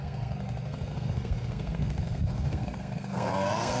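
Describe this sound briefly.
Maruyama BT230L two-stroke string trimmer running at low speed.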